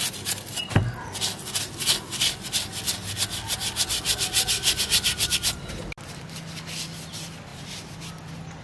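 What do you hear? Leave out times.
Stiff bristle paint brush scrubbing the finned aluminium cylinder of a chainsaw in a basin of cleaning fluid: rapid scratchy back-and-forth strokes in bursts.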